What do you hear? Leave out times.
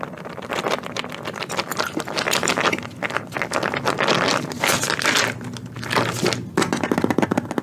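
A plastic jar of dry-roasted peanuts handled and turned close to the microphone, the peanuts rattling and crunching inside in short irregular bursts, with gum chewing.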